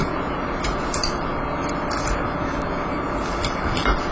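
Knife slicing a sausage on a plate, the blade giving a few scattered light clicks against the plate.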